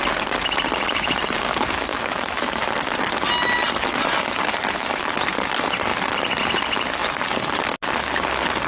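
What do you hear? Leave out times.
Steady rain, a dense patter of many small drops at an even level.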